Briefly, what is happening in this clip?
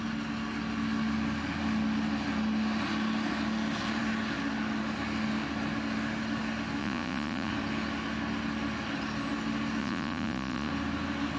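Self-propelled forage harvester chopping maize, with a Fendt tractor pulling its trailer alongside: a steady, loud heavy-machinery drone with a strong low hum.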